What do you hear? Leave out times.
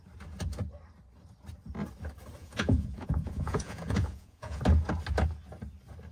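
Plastic cargo-area trim panel being pulled and worked loose by hand: repeated knocks and clicks as the panel and its clips catch on their hooks.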